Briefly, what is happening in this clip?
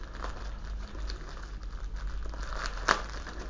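Plastic packaging crinkling and rustling as a set of drone propellers is unwrapped.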